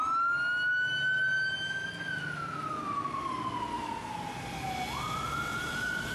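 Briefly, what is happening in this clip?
Scania fire engine's heavy diesel engine running and revving.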